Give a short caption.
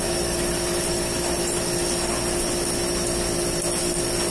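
Brine-soaked tempe slices deep-frying in hot oil in a stainless steel pot.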